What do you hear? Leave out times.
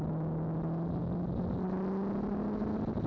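BMW S1000RR inline-four engine under hard acceleration, its pitch rising steadily as the bike gathers speed.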